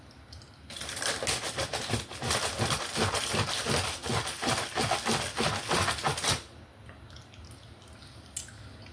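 Close, dense crackling and crunching, a rapid run of sharp crackles for about six seconds. It starts about half a second in and stops suddenly near the end, followed by a few faint clicks.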